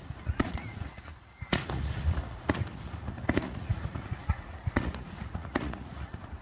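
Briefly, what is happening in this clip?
Aerial fireworks display.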